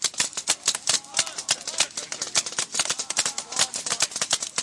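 Paintball guns, among them a Tippmann 98, firing rapid, irregular shots, about five to eight pops a second, with people's voices calling out underneath.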